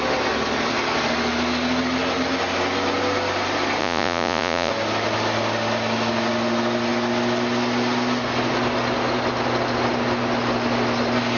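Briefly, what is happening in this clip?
Mercedes-Benz truck's diesel engine running under way, heard from inside the cab.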